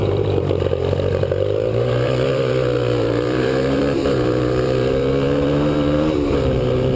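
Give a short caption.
Kawasaki KLX125 dirt bike's single-cylinder four-stroke engine, running under way and repeatedly revving up and dropping back in pitch.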